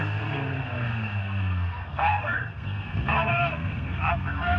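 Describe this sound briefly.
Several demolition derby cars' engines revving, their pitch rising and falling again and again with overlapping throttle blips.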